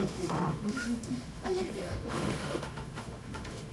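A person's voice, the words not made out, growing quieter toward the end.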